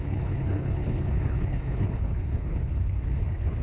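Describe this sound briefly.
ATV engine running steadily as the quad travels along at speed, with wind noise on the microphone.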